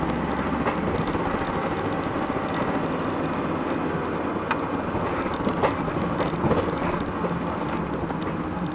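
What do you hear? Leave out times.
Vehicle driving noise from a dash-cam recording.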